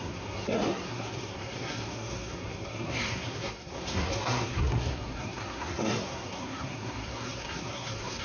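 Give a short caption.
Water running steadily, with a few sharp knocks and clatters.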